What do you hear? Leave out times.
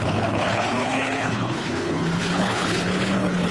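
Engines of lifted mud trucks revving hard at high rpm while the trucks churn through a mud pit, the engine pitch rising and falling again and again, over the rush of spinning tires throwing mud and water.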